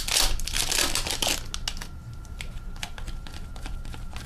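Hockey trading cards being handled and flicked through by hand: a dense patter of card slides and clicks for about the first second and a half, then sparser single clicks as the cards are sorted.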